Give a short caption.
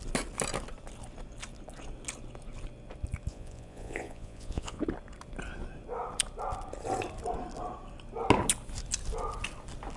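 Close-miked chewing and mouth sounds of a man eating sushi rolls. There are wet smacks and many short, irregular clicks, along with occasional taps of wooden chopsticks against foam takeout trays.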